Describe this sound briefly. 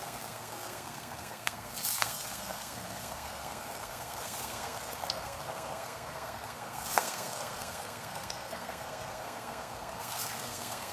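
Beetroot vadai deep-frying in hot oil in a steel kadai: a steady sizzle.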